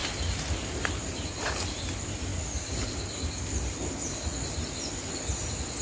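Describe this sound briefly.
A steady high-pitched insect drone over a low rumble.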